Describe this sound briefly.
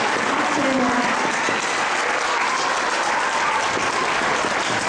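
Large audience applauding steadily.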